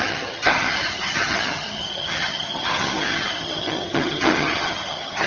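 A Tamiya Mini 4WD Sunny Shuttle on an AR chassis with its stock motor, running laps on a plastic track: a steady high motor and gear whine, broken by a few sharp clacks from the plastic track.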